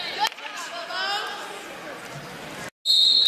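A referee's whistle blows one long, high, steady blast that stops about half a second in, as a sharp smack sounds. Shouted coaching and hall voices follow. After an abrupt cut a second long whistle blast starts near the end.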